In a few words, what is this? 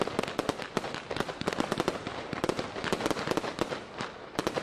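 fireworks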